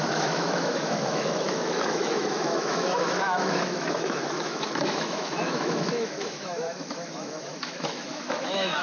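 Skateboard wheels rolling over rough concrete, with scattered board clacks and one loud, sharp clack about five seconds in. Faint talking can be heard in the background.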